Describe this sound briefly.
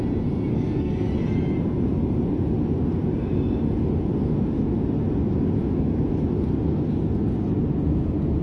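A steady low rumbling noise runs throughout at an even level.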